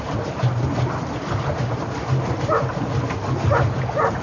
Rummelsburger See, Berlin, Deutschland - Tretboot
ride on a pedal boat, on the river Spree.
(Sony PCM D50 120°)